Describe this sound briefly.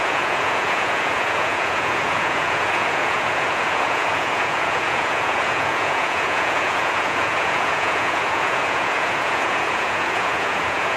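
Heavy rain falling, a steady even hiss with no breaks.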